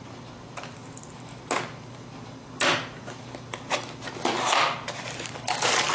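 Plastic packaging being handled: separate sharp crinkles and clicks of a plastic bag, the loudest about three seconds and four and a half seconds in, with a quick run of them near the end.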